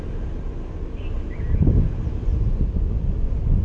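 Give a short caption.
Wind buffeting a phone's microphone.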